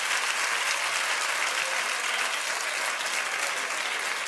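Studio audience applauding steadily, the dense patter of many hands clapping at once.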